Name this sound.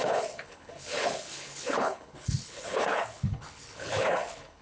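block mould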